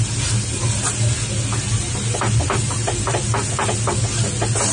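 A spoon stirring coconut-and-jaggery modak filling in a steel kadhai, giving a run of short scrapes and taps against the pan, about three or four a second, in the second half. A steady low hum lies underneath.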